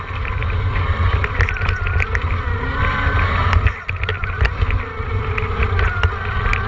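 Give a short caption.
Electric dirt bike motor whining, its pitch rising and falling as the bike speeds up and slows down, over a low rumble and scattered clicks and knocks from riding over a rough dirt trail.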